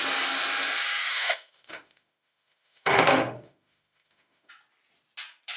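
Cordless drill/driver running for about a second and a half, backing out a screw that holds a clothes dryer's front panel, then running again briefly about three seconds in for the second screw. A few light clicks follow near the end.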